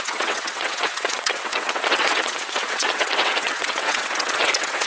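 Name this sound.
rain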